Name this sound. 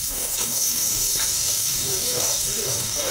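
frying pan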